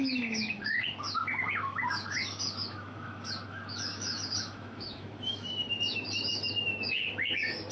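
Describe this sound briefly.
Small caged songbird singing a long, continuous run of rapid chirps, whistled notes and fast trills, with a faint steady low hum beneath.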